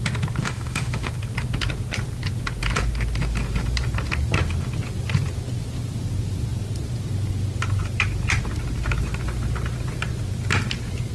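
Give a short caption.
Small, sharp clicks and taps of a screwdriver, small screws and fingers on the plastic and metal parts of a car radio faceplate.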